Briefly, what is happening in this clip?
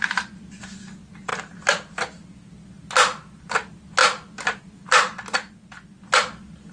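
A hard plastic toy foam-dart blaster being handled, giving a string of sharp clicks and knocks and two dull thumps.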